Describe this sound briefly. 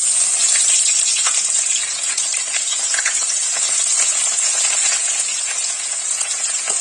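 Hot oil sizzling in a steel wok as fenugreek seeds and bay leaves fry, with many small crackles and pops.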